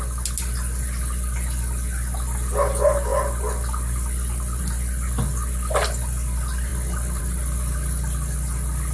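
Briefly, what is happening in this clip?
A lock pick and tension wrench working an ABUS 72/40 padlock: scattered small metallic clicks.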